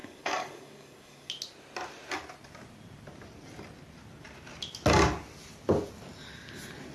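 Light clicks and knocks of a plastic bottle boat being handled over a bathtub. About two-thirds of the way in, the boat is set down in shallow bathwater with a louder hollow thump, and a smaller thump follows just after.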